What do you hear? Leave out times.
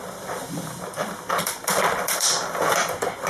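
Stiff clear plastic packaging being popped open and handled by hand: irregular crackling and sharp snaps.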